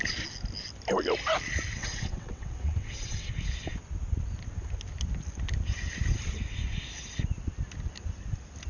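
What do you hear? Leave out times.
A spinning reel being worked on a hooked fish over a low rumbling background.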